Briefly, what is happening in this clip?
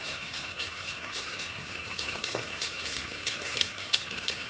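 Puppies scrambling and playing on a wooden floor: many small irregular clicks and scratches of claws, with fabric rustling as they tug at a dog bed, over a steady faint hum.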